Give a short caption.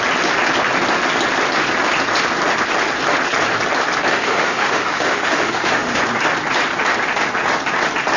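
A large audience applauding steadily, many hands clapping together at the close of a speech.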